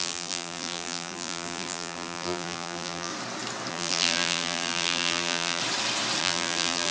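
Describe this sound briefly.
Garlic, pork, onion and cuttlefish pieces sizzling in hot oil in a frying pan, stirred with wooden chopsticks that give a few light taps.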